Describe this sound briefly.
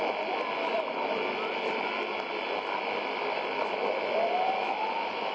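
Weak shortwave AM signal on 17850 kHz through a Sony ICF-2001D receiver's speaker: steady hiss and static with a steady high tone, the broadcast buried under the noise.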